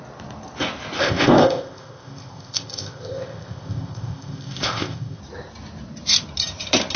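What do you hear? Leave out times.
Metal tongs raking and poking through charcoal embers in a steel fire tray: irregular clinks and scraping clatter of coals against metal, in several busy spells with pauses between.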